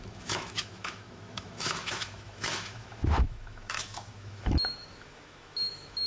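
Knife chopping raw potatoes into fries on a plastic cutting board: a string of sharp knocks, then two heavier low thumps. Near the end an induction hob's touch controls beep three times.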